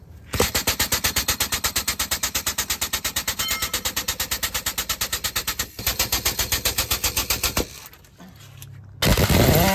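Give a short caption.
Compressed-air tools at work on a light truck's wheel.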